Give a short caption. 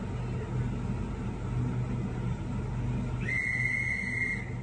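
A vehicle's engine running steadily with a low hum.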